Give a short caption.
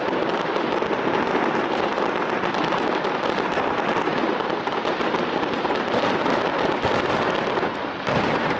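A starmine fireworks barrage, with many shells fired in rapid succession bursting and crackling.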